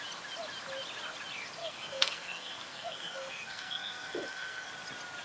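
A common cuckoo calling over and over, its two-note "cu-coo" repeating about once a second, with smaller birds chirping and trilling higher behind it. Near the end another bird holds a long thin whistle, and there is one sharp click about two seconds in.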